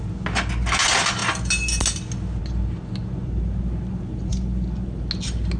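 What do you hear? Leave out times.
Granulated chicken bouillon rattling in its glass jar as it is shaken out into a pan.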